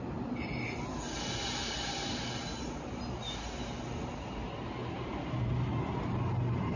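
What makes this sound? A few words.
electric train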